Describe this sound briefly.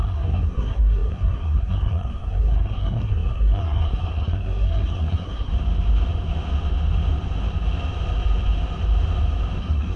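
Motorcycle underway at road speed: the engine's steady drone under heavy wind rumble on the bike-mounted microphone.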